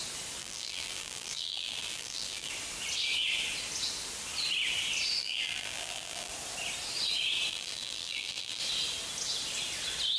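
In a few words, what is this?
birds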